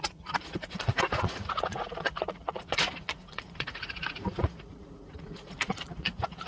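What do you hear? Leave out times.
Sped-up clatter of RC truck parts and hex drivers being handled on a wooden table: scattered plastic clicks and knocks with stretches of quick, dense ticking.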